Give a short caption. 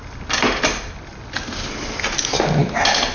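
Scattered light clicks and knocks of hard parts being handled as a black end cap is fitted onto a motorcycle's muffler.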